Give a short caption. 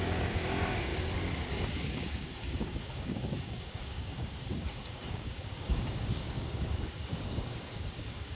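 Road traffic: a steady low rumble of passing cars and scooters.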